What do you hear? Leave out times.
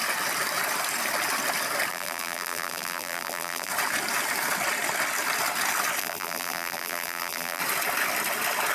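Water gushing steadily from a farm tubewell's pump outlet, a constant even rush with no pauses.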